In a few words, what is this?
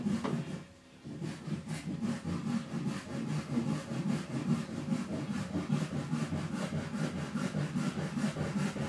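saw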